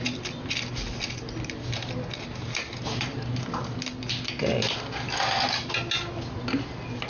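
Small metal parts of a quick-release skewer clicking and clinking as the skewer and nut are fitted by hand through a bike rack's mounting clamp, in scattered light clicks.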